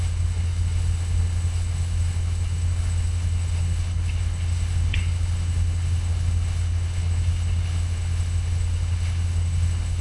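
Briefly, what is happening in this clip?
Loud, steady low electrical mains hum picked up in the recording. Faint computer-keyboard clicks come now and then as code is typed.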